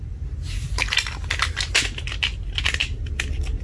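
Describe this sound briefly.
Gargoyle G5 Beyblade top spinning and skittering across a plastic Beyblade stadium, making a run of light clicks and scrapes.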